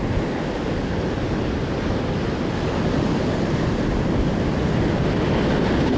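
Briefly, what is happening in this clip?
Ocean surf washing and swirling up the sandy shore close by, with wind buffeting the microphone.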